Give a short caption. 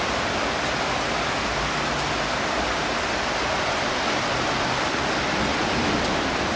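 Heavy thunderstorm rain pouring steadily over the city, a dense, even hiss of downpour.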